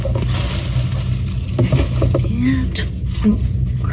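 Soft rustling and a few light taps of handbag packaging being handled: a fabric dust bag, tissue paper and a cardboard box.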